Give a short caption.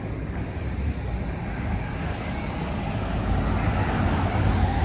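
Road traffic on a wet street: passing vehicles with a tyre hiss, including a double-decker bus going by close.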